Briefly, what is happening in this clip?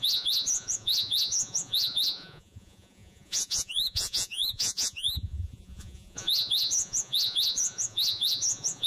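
Cinereous tit (gelatik batu) singing bursts of rapid, repeated high notes.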